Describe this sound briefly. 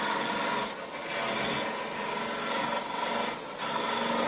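A parting tool cutting into a curly maple box spinning on a wood lathe at about 1400 RPM, parting it off: a steady scraping hiss, broken by several brief pauses as the tool is eased back.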